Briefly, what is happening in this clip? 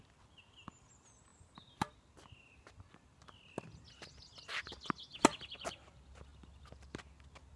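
A tennis rally: sharp pops of rackets striking the ball and the ball bouncing on the hard court.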